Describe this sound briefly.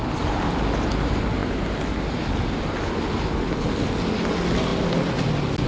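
Road traffic on a rain-wet street: a steady wash of tyres on wet tarmac, with wind rumbling on the microphone.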